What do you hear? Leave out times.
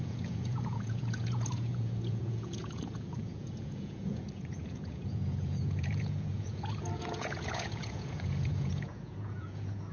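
Water trickling and pouring through a mud channel into a fish trap, with occasional sharp splashes. A low hum comes and goes underneath.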